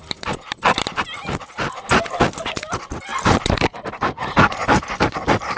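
A dog yipping and whining in a quick, irregular run of short sharp sounds.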